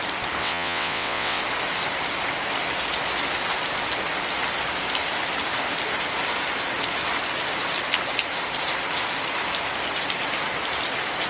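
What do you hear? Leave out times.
Heavy rain falling steadily, with many separate drop impacts heard through the downpour.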